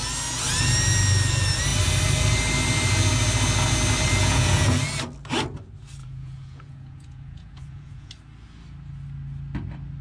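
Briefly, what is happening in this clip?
Milwaukee M18 cordless drill driving self-tapping sheet-metal screws through a round plug into a steel car floor pan.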